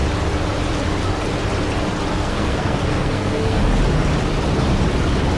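Tenaya sphere water fountain of glass-reinforced cement running, its water welling from the top of the ball and splashing down into the basin in a steady, even patter.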